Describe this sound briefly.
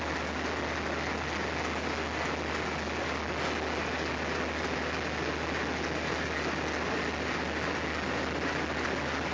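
Diesel locomotive engine running steadily at close range: a loud, even rumble over a steady low hum.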